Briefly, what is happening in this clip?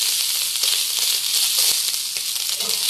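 A kitchen knife chopping rehydrated soy on a wooden cutting board.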